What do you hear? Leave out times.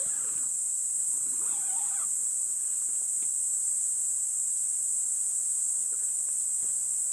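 Loud, dense insect chorus.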